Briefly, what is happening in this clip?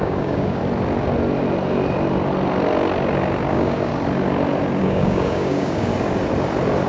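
Boeing AH-64 Apache attack helicopter running on the runway with its rotors turning: a steady rotor and twin-turbine engine sound that holds at one level throughout.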